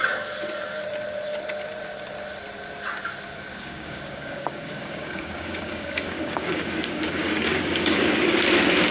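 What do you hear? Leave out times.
Model train running along the layout's track: the wheels rumble and click over the rail joints.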